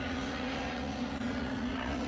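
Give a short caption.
Radio-controlled model helicopter flying a stall turn aerobatic maneuver: the engine and rotor give a steady pitched drone whose upper tones waver slightly as it maneuvers.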